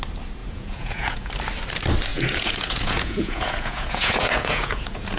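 Paper pages of a picture book being turned and handled: rustling and crinkling in two flurries, about two seconds in and again about four seconds in.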